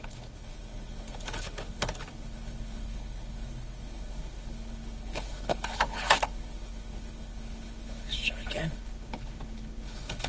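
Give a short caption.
2002 Dodge Caravan engine idling steadily, heard from inside the cabin as a low hum.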